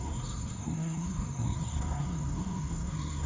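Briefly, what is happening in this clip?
Steady high-pitched drone of singing insects.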